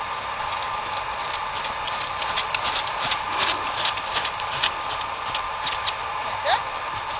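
Horse's hooves beating on arena sand as it trots, a run of irregular soft footfalls that are clearest around the middle as the horse passes close. A brief rising squeak near the end.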